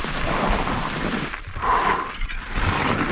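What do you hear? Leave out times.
Mountain bike rolling fast down a rough trail: tyres crackling through dry fallen leaves and over dirt, with many small clicks and knocks from the bike and a low rumble of wind on the camera microphone.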